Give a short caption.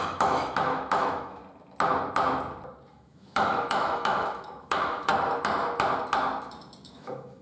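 Mallet blows driving a carving gouge into a cherry-wood board.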